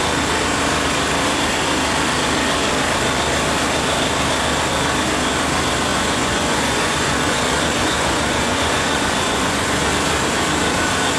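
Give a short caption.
Steady, loud mechanical din of heavy mining machinery at work: a CAT 7495 electric rope shovel loading a large haul truck with its engine running.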